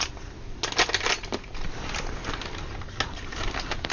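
Handling noise from a leather wallet being turned over and held up: irregular soft rustles and light clicks, with faint crinkling, a little louder about halfway through.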